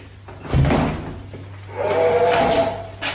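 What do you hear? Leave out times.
Wooden interior door being opened and handled.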